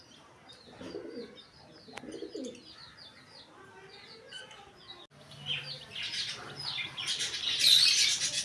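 A brood of domestic chicken chicks peeping: many short, high, falling cheeps. They are faint at first, then after a sudden break about halfway through they become a louder, denser chorus over a low steady hum.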